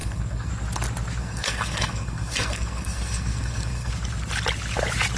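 Hands groping through wet grass and shallow muddy water, with a few short sharp splashes and squelches.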